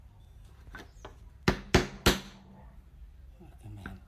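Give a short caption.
Hammer tapping small wooden pegs into holes in a wooden dowel.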